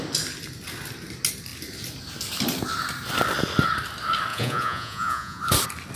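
A crow caws in a quick series of about three calls a second from about two and a half seconds in. Over it come scattered sharp clicks and crunches from a puppy eating dry kibble out of a steel bowl.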